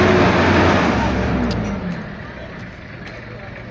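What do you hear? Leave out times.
A Toyota van's engine running close by as the van creeps past through slush.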